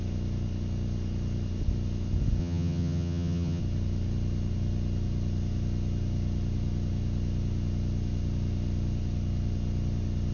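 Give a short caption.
Steady electrical hum and buzz with a thin high whine over it, from the empty end of a videotape recording with no programme sound.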